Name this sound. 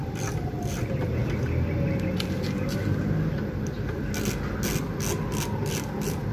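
air conditioner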